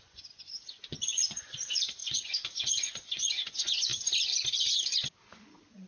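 A cat pawing fast at a glass door: rapid taps of its paws on the glass with high squeaky rubbing, stopping abruptly about four and a half seconds in.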